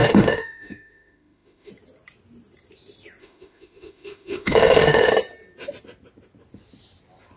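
Fingers tapping quickly on the base of an upturned metal cake tin, a short run of taps in the first half second, done to loosen the baked cake. About five seconds in, a louder metallic scrape and clatter lasting about a second as the tin is lifted off the cake.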